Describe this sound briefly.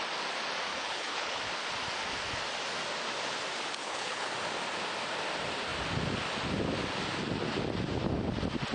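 Ocean surf and wind buffeting the microphone.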